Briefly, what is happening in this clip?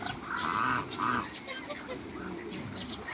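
Egyptian geese and ducks calling: repeated honks, some in quick runs, with short gaps between.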